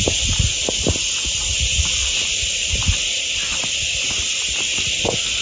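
Steady, high-pitched shrill drone of an insect chorus, unbroken throughout, with a few faint soft knocks underneath.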